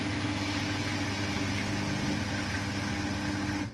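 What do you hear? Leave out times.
Beko WTK104121W front-loading washing machine spinning, a steady motor hum with a fixed whine.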